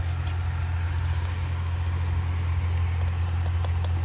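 A steady low machine hum, with a few faint clicks near the end.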